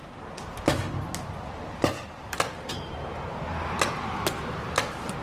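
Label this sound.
paintball marker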